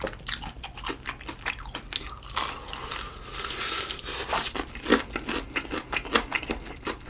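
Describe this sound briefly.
Close-miked biting and chewing of a crispy battered fried chicken drumstick, a dense run of crunches from the crust.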